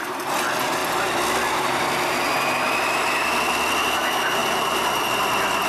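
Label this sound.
truck engine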